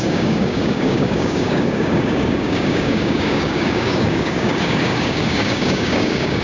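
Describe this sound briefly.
A double-headed freight train passes close by: an EU07 and a Traxx electric locomotive hauling flat wagons loaded with rails.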